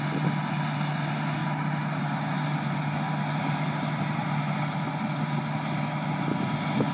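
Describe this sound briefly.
John Deere W650 combine harvester working in barley: a steady engine drone with a thin, steady high whine from the running machinery, and a few brief thumps.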